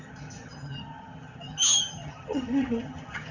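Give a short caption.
A toddler whimpering and squealing in short, bending vocal bursts while being towel-dried.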